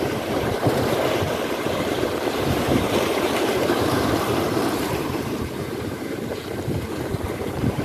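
Sea waves washing and breaking against the boulders of a rock jetty, a steady rushing surge that swells a little midway, with wind buffeting the microphone.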